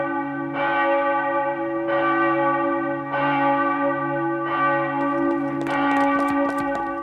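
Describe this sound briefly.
Church bell ringing, struck over and over with a steady ringing tone between strikes.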